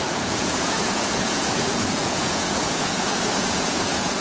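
Shallow rocky river running over and between stones: a steady rush of flowing water.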